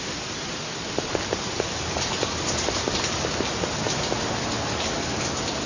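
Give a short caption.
Steady rain falling.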